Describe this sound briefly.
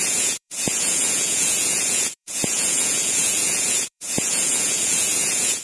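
Pressure cooker whistling.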